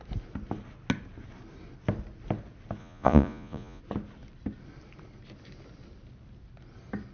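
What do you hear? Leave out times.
Choux pastry dough being beaten by hand in a pot.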